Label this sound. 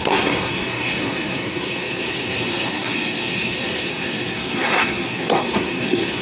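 catcher's mitt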